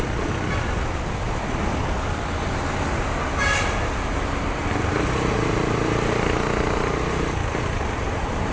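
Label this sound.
motorcycle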